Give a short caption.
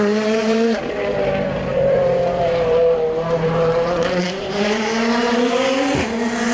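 Rally car engine driven hard through a tarmac hairpin, the revs rising and falling with repeated gear changes and lifts.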